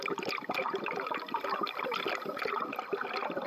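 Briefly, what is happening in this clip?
Scuba diver's breathing heard underwater.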